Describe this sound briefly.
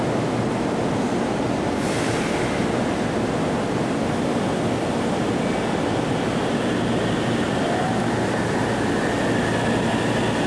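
JR Central 313 series electric multiple unit moving at a station platform: a steady rumble of train running noise.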